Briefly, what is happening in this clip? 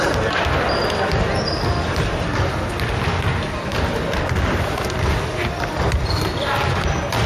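A basketball bouncing on a wooden gym floor amid players' shoes on the court, with voices calling out throughout.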